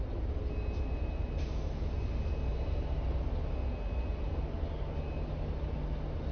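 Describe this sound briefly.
Transmilenio bus engine and drivetrain running, heard from inside the cabin at the front, with a deep rumble and whining tones that swell and fade as the bus slows and pulls away.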